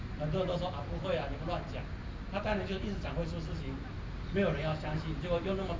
Chiang Kai-shek Memorial Hall, Taipei - Band performances
against nuclear power, Band performances, Sony PCM D50 + Soundman OKM II
中正區 (Zhongzheng), 台北市 (Taipei City), 中華民國, 14 June 2013